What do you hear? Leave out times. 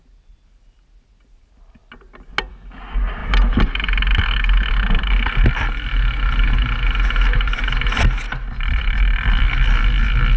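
Downhill mountain bike descending a rough trail, heard from cameras mounted on the rider or bike.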